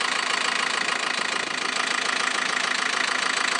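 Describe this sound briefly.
Diesel engine of a JCB 3CX backhoe loader idling steadily, heard close up at the open engine compartment.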